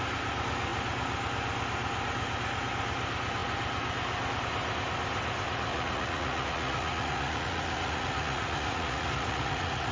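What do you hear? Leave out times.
Freightliner Columbia semi truck's diesel engine idling steadily during an injector and cylinder test, with an even, unbroken beat: the cylinders are firing well.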